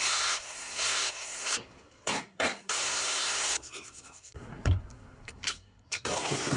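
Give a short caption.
Spliced-together bursts of metalwork sounds.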